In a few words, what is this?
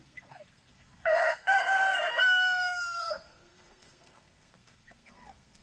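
rooster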